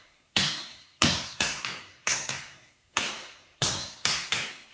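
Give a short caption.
Tap shoes striking a wooden floor in a continuous tap-dance routine.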